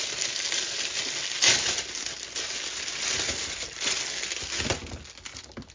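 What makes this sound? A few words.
plastic bag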